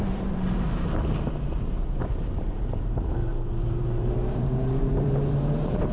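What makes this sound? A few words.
car engine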